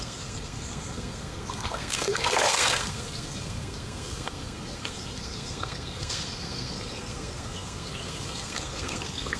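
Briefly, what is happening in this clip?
A hooked F1 carp splashing at the surface of the water while it is played on a pole. There are five short splashes at uneven gaps.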